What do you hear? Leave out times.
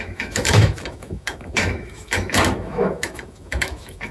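A puppy in a wire crate goes at a chew bone held against the bars: irregular clicks, taps and knocks.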